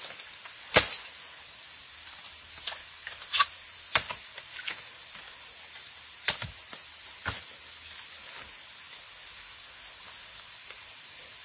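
Insects shrilling in a steady, high drone, with a few sharp cracks of twigs and dry bamboo leaves underfoot, the loudest about half a second in and others around three and a half and six and a half seconds in.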